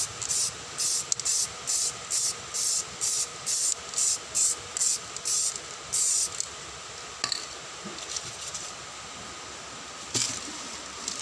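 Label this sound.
spray can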